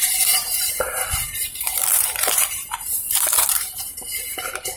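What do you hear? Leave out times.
Crisp homemade flatbread being torn and folded by hand on a plate, a series of irregular crackling rustles.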